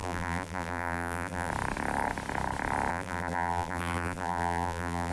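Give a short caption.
Ginger kitten purring steadily.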